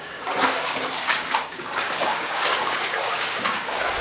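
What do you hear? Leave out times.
Feet wading through shallow cave water, with continuous splashing and sloshing and a few dull thumps.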